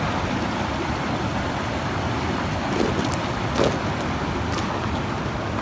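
Steady rushing noise of a creek running in the rain, with a few sharp ticks between about two and a half and four and a half seconds in.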